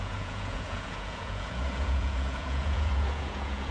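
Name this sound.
boat engine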